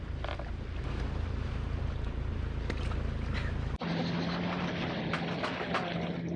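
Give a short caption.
Wind buffeting the microphone on a sailboat deck, a steady low rumble over sea noise.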